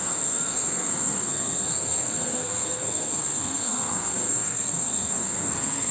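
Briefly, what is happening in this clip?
Steady, high-pitched drone of a chorus of insects, holding one unbroken pitch.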